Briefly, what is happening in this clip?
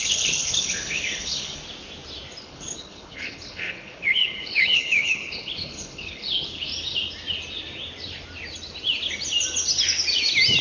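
Birds chirping and singing, many quick whistled notes sliding up and down, coming and going in waves.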